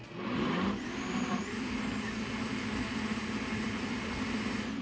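Countertop blender motor switching on about half a second in, briefly rising in pitch as it spins up, then running steadily as it purées a full jar of yam, apple and carrot juice, and stopping at the end.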